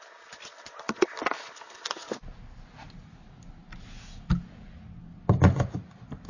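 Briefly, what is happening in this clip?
Work-handling noise: scattered sharp clicks and knocks.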